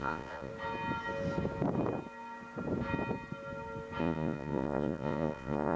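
Church bells ringing, struck about once a second, their overlapping tones humming on between strikes.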